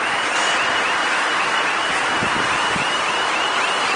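Steady outdoor ambience of wind on the microphone with a distant hiss of surf and traffic, and a faint high chirp repeating about four times a second.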